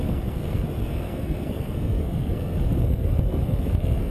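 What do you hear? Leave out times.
Airflow buffeting the microphone of a paraglider's harness-mounted camera in flight: a loud, steady, low wind rumble.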